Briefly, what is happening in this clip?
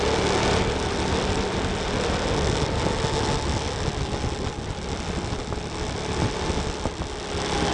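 Motorcycle engine running while riding at road speed, with a steady rush of wind and road noise.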